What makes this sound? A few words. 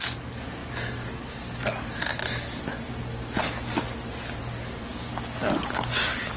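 footsteps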